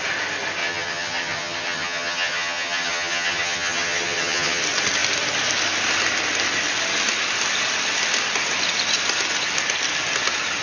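HO scale model passenger train rolling past close by, its small metal wheels rattling and clicking on the track, a little louder as the cars go by about four and a half seconds in.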